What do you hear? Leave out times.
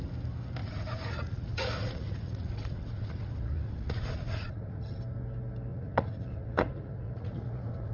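Metal spatula scraping across a hot flat-top griddle amid sizzling.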